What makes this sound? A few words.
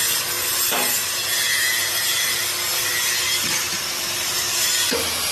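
hand tool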